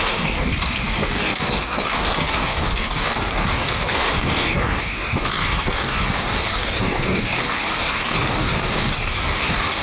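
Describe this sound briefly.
Mountain bike descending a dirt flow trail: wind buffeting the microphone over the rush of the tyres, with knocks and rattles from the bike over bumps.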